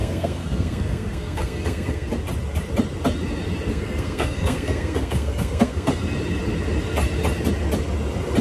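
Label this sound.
steam train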